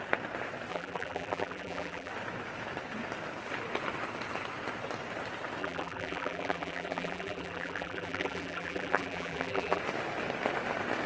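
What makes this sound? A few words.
lighter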